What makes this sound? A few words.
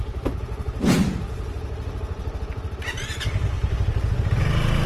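motorcycle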